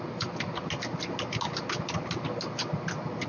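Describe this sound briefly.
Typing on a computer keyboard: several runs of quick keystrokes with short pauses between them.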